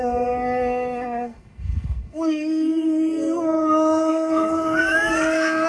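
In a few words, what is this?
singing voice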